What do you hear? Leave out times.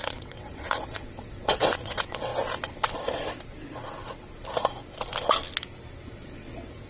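Metal screw-on lid of an airgun pellet tin being turned on and off the tin: a run of short metallic scrapes and rasps with a few clicks.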